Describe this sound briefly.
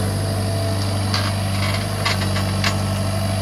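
Komatsu PC75 mini excavator's diesel engine running steadily, swelling and easing as the machine works its boom and bucket. Through it come short clicks and knocks from the bucket and tracks working in dirt.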